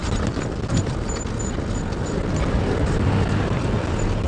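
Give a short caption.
Wheeled pet trailer rolling along a street: steady road rumble and wind noise with many small rattles and clicks, and a faint rapid high ticking.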